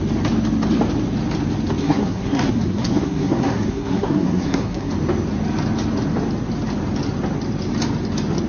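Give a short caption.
Automatic vertical packing machine for washing powder running: a steady low machine hum with constant irregular rattling clicks.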